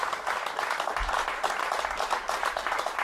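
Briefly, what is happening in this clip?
Audience applauding, many hands clapping steadily without a break.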